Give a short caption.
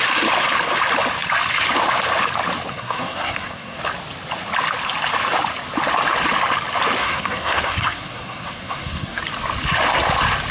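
Muddy pond water splashing and sloshing irregularly as a person wades through it and gropes about under the surface with her hands.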